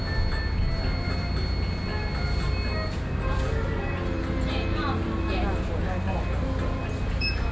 Sec., Heping E. Rd., Da’an Dist. - In the convenience store inside
In the convenience store inside
Zoom H4n+ Soundman OKM II